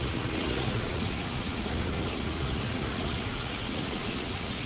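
Automatic car wash working over the car, heard from inside the cabin: a loud, steady rushing noise with a low hum under it.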